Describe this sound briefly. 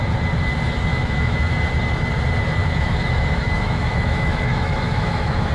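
Case IH 8230 Axial-Flow combine harvesting soybeans: its diesel engine and threshing machinery running steadily under load, a low rumble with a steady high whine on top.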